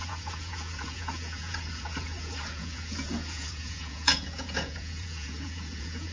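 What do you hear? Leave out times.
Tap water running into a stainless steel sink while crockery is hand-washed, with plates, cups and glasses clinking and knocking now and then over a steady low hum.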